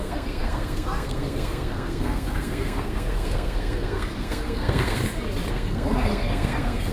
Berlin, Westend, Zentraler Omnibusbahnhof Berlin - waiting hall
ambience of the crowded waiting hall of ZOB. People of many nationalities getting their tickets, checking in, waiting for their bus to arrive or maybe just sitting there having nowhere to go on this frosty evening.
Berlin, Germany, December 2014